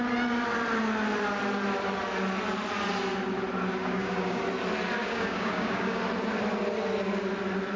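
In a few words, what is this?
race truck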